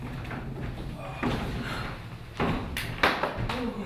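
Footsteps on stage-platform steps as a man walks down them: a handful of heavy steps in the second half, the loudest about three seconds in.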